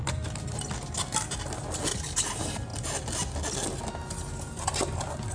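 Handling noise from the sheet-metal case of an H-Buster HBD-7200MP car stereo being held and turned close to the microphone: scattered rubs, scrapes and small clicks over a steady low background.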